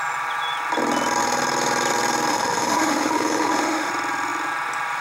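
Mini milling machine running, with an end mill cutting into the metal crank: a steady motor whine, then from about a second in a louder, rhythmic cutting sound as the cutter takes a pass, easing off after about three seconds.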